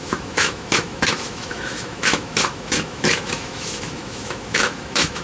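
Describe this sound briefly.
A tarot deck being shuffled by hand.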